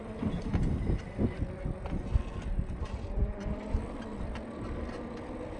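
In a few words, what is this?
wind noise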